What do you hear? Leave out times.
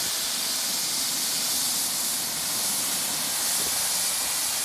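Eurocopter EC135 medical helicopter running on the ground with its main rotor turning, its turbines giving a steady high whine.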